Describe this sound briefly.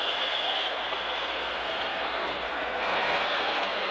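Boxing arena crowd noise: a dense, steady din of many voices shouting at once, with no single voice standing out.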